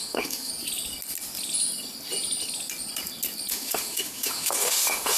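Ginger being worked by hand: scattered sharp taps, then quick, louder repeated knocks from about three and a half seconds in. Steady high chirring of insects runs underneath.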